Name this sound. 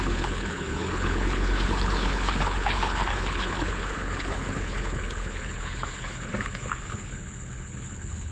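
winch, car engine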